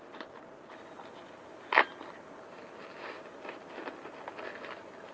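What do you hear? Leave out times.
Cardboard and paper packaging handled by hand: scattered clicks, taps and rustles of box flaps, inserts and wrapping, with a few sharper knocks.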